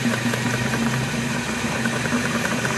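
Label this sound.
meat grinder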